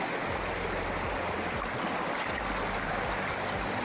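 Steady rush of flowing canal water, with an on-and-off deep low rumble underneath.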